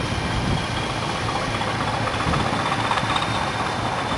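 Class 20 diesel locomotive's engine running as it moves off, sending up exhaust, a little louder about halfway through.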